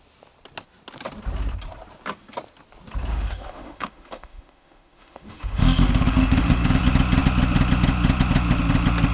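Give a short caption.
Cold start of a 2004 Polaris Pro X 550 snowmobile's two-stroke twin on full choke: two short pulls that don't catch.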